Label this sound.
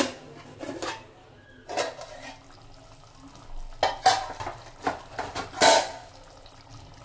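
ladle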